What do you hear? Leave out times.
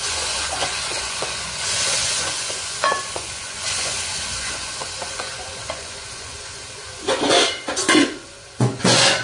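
Onion, garlic and red-chili masala frying in oil in a kadai, sizzling steadily while a wooden spatula stirs and scrapes it.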